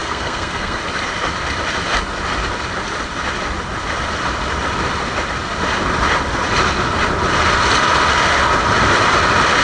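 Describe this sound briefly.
Water rushing and splashing past a longboard windsurf board under sail, mixed with wind noise.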